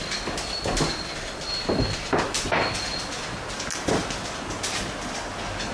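Irregular footsteps and light knocks on a timber floor, about six in all, with a faint high steady whine that stops about two and a half seconds in.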